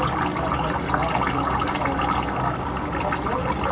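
A thin stream of old oil draining from the underside of a Toyota Vitz, splashing steadily with a fine patter throughout.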